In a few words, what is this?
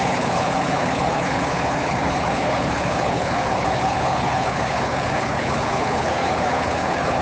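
machine hum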